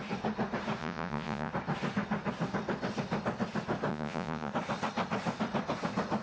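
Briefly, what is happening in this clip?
Steam tank locomotive working a passenger train, its exhaust beats in a rapid, even rhythm growing steadily louder as it approaches.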